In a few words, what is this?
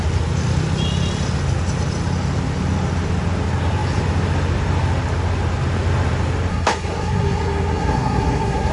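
bus engine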